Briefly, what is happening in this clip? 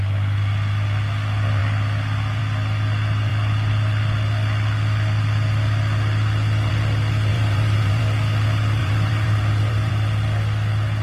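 Ultralight aircraft's propeller engine running at low power as it taxis.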